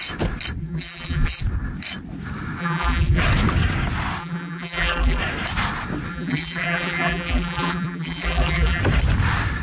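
Fishing reel's drag clicking in short, irregular spurts as a hooked Spanish mackerel pulls line off.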